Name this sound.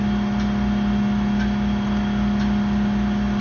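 hum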